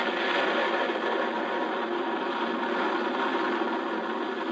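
Ariane 4 rocket engines firing at liftoff: a loud, steady rushing noise with no break.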